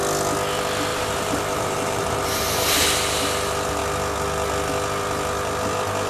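Espresso machine's pump humming steadily while a shot is being pulled, with a brief hiss about two and a half seconds in.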